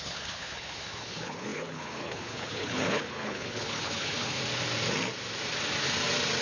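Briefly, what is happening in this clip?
Chevy square-body mud truck's V8 on open headers revving hard.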